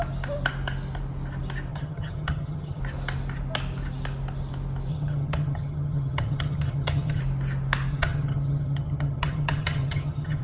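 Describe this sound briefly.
A spoon clinking and scraping in a small bowl as something is stirred, in many light, irregular clicks over a steady low hum.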